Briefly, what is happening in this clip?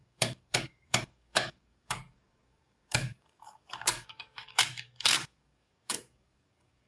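Small neodymium magnetic balls snapping together.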